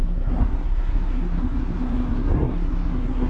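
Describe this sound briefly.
Steady low rumble of a moving vehicle's engine.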